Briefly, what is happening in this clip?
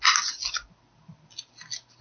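Scissors snipping the edge of a thick foam sheet, trimming off the pen-marked excess: short, quiet snips at irregular intervals.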